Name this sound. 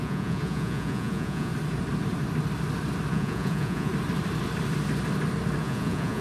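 combine harvester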